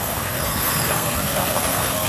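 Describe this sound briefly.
E-flite Power 90 brushless electric motor on 8S turning a 17×8 propeller on an RC seaplane taxiing on water: a steady motor-and-prop whine that dips and rises in pitch a couple of times with the throttle and grows steadily louder as the plane comes closer.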